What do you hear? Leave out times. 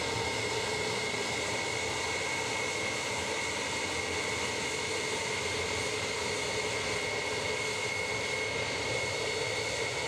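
Four Soloviev D-30KP turbofans of an Ilyushin Il-76TD running at taxi power.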